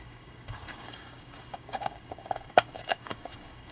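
Discs being pressed back onto the centre spindle of a round collector's disc case and its lid fitted on: quiet rubbing and handling with scattered light clicks, the sharpest about three quarters of the way through.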